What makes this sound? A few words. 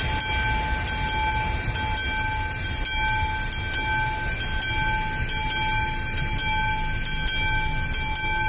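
crossing bell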